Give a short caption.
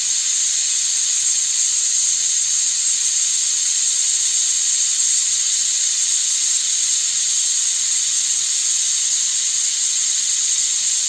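Stovetop pressure cooker's steam valve venting, a steady high-pitched hissing whistle of escaping steam that holds unbroken: the cooker is up to pressure and releasing steam through the valve.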